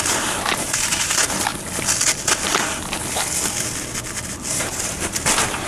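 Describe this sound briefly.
Dry, dusty sand-cement chunks crumbling in gloved hands in a plastic basin: a gritty rustle of falling grains with scattered sharp crackles and small cracks as lumps break apart.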